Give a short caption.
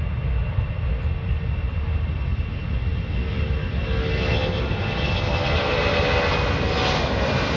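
A C-17 Globemaster III's four turbofan engines at takeoff power as it rolls down the runway and climbs out.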